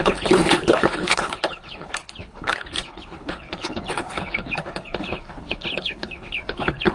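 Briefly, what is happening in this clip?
A flock of 51-day-old Silver Laced Wyandotte chicks calling constantly while they feed, a busy stream of short clucks and peeps with no pauses.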